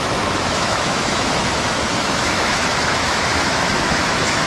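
A river rushing, a steady, even noise of running water.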